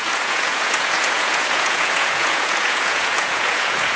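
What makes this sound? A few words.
applause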